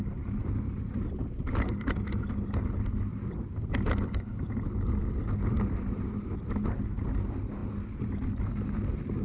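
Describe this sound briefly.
Steady low rumble with many sharp, irregular rattles and knocks from a bike riding over a rough, loose-rock trail.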